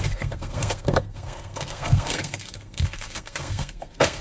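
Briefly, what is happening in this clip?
Cardboard blaster boxes of football cards being handled on a table: irregular taps and knocks with rustling.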